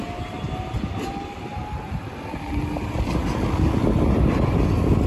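Iyotetsu 5000-series low-floor tram pulling away along street track, its wheels rumbling on the rails, with a faint rising whine until about halfway through. A low rumble grows louder near the end.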